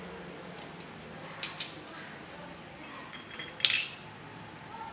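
Small metal dental handpiece parts clinking: two light clicks, then a sharper metallic clink with a brief high ring about four seconds in.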